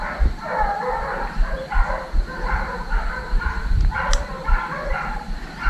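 Hunting dogs baying repeatedly in the brush as they trail a wild boar. Low thumps sound on the microphone, and there is one sharp click about four seconds in.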